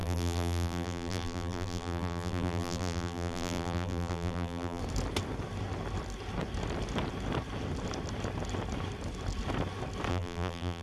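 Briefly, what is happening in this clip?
Steady wind buffeting a camera microphone on a road racing bike moving at about 26 to 31 mph, with scattered clicks and knocks.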